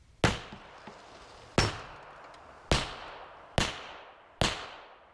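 Five 9mm pistol shots fired at a car door, roughly a second apart and coming a little quicker toward the end. Each is a sharp crack that trails off in a short echo.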